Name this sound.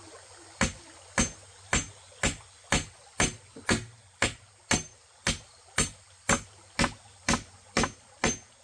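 hammering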